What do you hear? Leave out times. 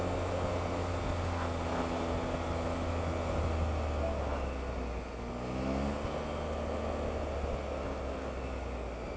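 Onboard sound of a Triumph Explorer motorcycle under way: a steady engine note over wind and road noise.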